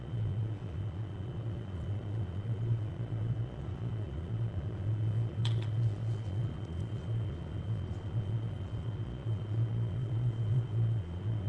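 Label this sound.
machine hum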